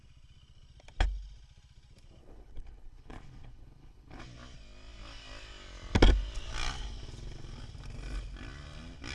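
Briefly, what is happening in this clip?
Handling noise from a rider wrestling a fallen KTM EXC dirt bike, picked up by a helmet camera: a steady low rumble with three sharp knocks.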